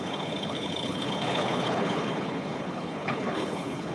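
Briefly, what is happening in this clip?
Steady outdoor background noise.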